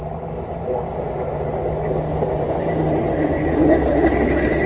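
Engine of a rail maintenance vehicle drawing nearer on the track, growing steadily louder. A faint, steady high tone joins about two and a half seconds in.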